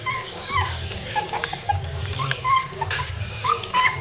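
Shih Tzu puppies whimpering and yipping: many short, high squeaks in quick succession.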